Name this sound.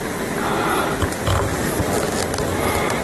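clicks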